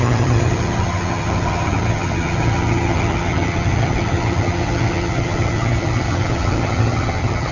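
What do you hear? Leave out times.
Heavy diesel engine running steadily.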